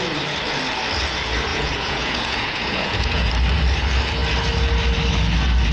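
HO-scale model trains running on a layout: a steady mechanical hiss with a few light clicks, and a low rumble that comes in about three seconds in.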